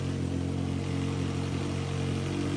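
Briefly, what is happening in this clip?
Kawasaki Ninja H2's supercharged inline-four idling steadily just after a cold start.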